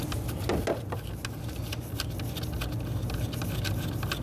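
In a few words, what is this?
ratchet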